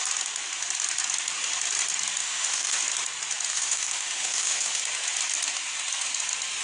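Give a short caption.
KATO N-scale model trains running along a plastic viaduct track: a fast, dense clicking of small wheels over the rail joints over a steady high hiss.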